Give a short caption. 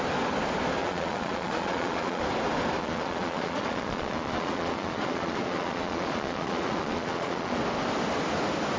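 Steady rush of a clear river flowing over rocks and boulders.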